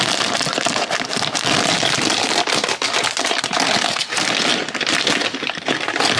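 A large clear plastic packaging bag crinkling and rustling continuously as it is handled. The bag holds smaller bags of toy building pieces.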